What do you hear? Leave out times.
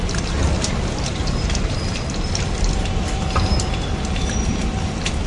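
Rainwater dripping and pattering over a steady low rumble, with scattered small clicks and a few brief high chirps.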